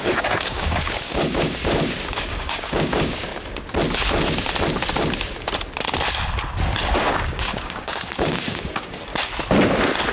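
Sustained gunfire from several rifles, the shots fast, irregular and overlapping, loudest just before the end.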